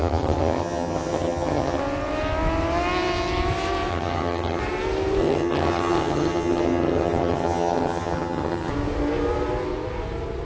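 600cc supersport racing motorcycle engines at high revs, several pitches at once rising and falling as the bikes accelerate and shift, over a steady low rumble.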